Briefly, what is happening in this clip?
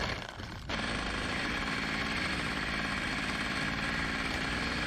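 Water-cooled Zenoah G300PUM two-stroke engine on a spindle-drive Go-Ped Sport pulling away under load.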